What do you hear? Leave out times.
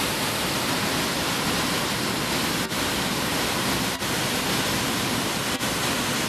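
High Force waterfall on the River Tees pouring its heavy flow into its plunge pool: a loud, steady rush of falling and churning water.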